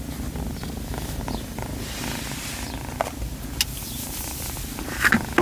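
Kittens purring, a steady low fluttering rumble. Near the end come two sharp knocks in quick succession, the second much louder.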